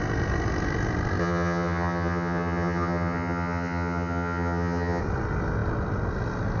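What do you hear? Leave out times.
Radio-controlled model Cub aircraft's motor and propeller droning in flight.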